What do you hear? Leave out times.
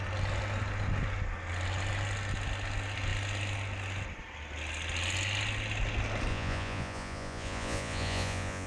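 Wind buffeting the microphone with a constant low rumble, over the wash of waves breaking on a sandy shore.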